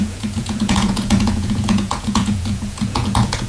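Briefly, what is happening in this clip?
Typing on a computer keyboard.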